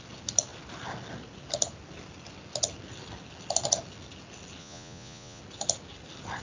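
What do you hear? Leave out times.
Computer mouse clicking: scattered sharp clicks, several in quick pairs, over a quiet background.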